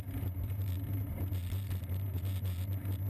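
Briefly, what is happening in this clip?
Steady low rumble of wind buffeting and road vibration on a seat-post-mounted action camera on a moving bicycle.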